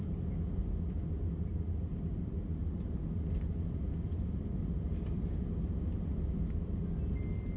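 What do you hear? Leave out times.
Steady low rumble in the cabin of an Airbus A321 rolling along the runway after landing: engine noise at low power mixed with the rumble of the wheels on the pavement.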